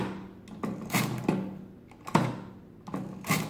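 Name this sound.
mechanical calculator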